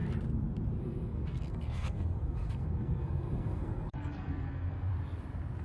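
Steady low background rumble with a few faint light clicks.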